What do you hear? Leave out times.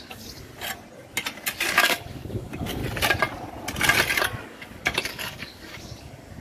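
Concrete slabs and broken bricks being shifted over a concrete drain.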